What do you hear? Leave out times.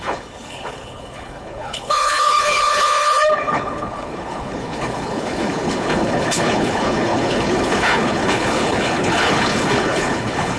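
Freight train's locomotive horn sounding one long blast.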